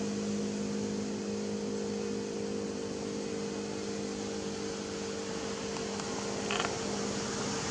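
Steady hum of an idling engine or motor. A brief high chirp sounds about six and a half seconds in.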